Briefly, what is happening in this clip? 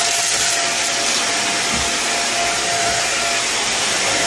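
Carpet steam-cleaning extraction machine running steadily: a constant suction hiss with a faint steady whine, broken by a few brief knocks and clicks.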